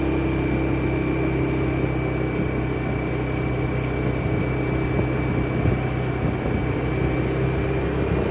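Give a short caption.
A vehicle's engine running steadily at cruising speed, with road and wind noise.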